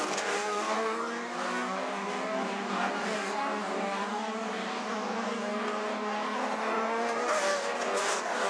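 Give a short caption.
Several TC Bonaerense race cars' inline six-cylinder engines running hard together.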